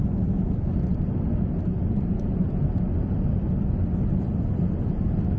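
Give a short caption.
Steady jet airliner cabin noise at cruise, heard from a seat over the wing: the constant rush of airflow and the engines, with a steady low drone.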